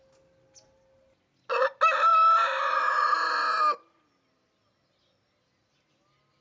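Rooster crowing once: one loud call about two seconds long, starting about one and a half seconds in.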